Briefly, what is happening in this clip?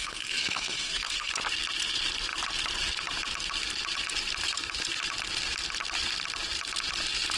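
Mountain bike rolling fast over a gravel forest road behind two running huskies: steady tyre crunch with dense crackling and rattling.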